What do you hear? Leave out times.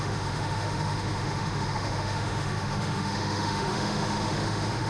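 Motorcycle engine running at a steady pace.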